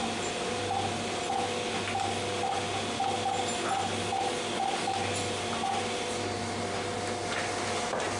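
Mobile phone keypad beeps as a number is dialled: about a dozen short beeps in the first six seconds, over a steady background hum. A single sharp knock comes about eight seconds in.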